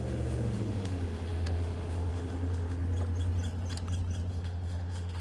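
An engine idling steadily, a continuous low hum, with a few faint clicks.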